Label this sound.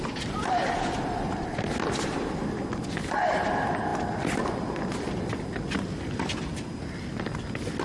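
tennis rally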